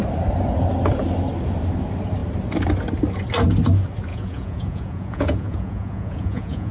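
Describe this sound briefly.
Crappie being lifted out of a boat's live well: water splashing and sloshing in the well, with scattered knocks and clicks from handling in the well's hatch.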